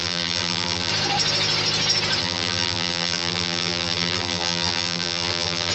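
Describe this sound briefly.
Truck-mounted crane's diesel engine running at a steady, unchanging speed.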